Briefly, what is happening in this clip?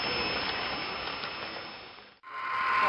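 Model trains running past on a club layout: a steady whir of small motors and wheels on the rails.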